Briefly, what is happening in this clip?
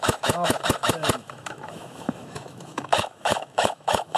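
Airsoft rifle, a tan G36-style replica, firing quick single shots.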